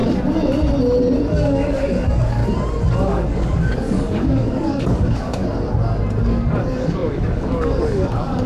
naplouse - traveling dans le souk
8 December 2011, 14:19